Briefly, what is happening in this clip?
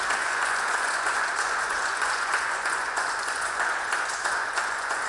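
Audience applauding steadily, many hands clapping together at an even level.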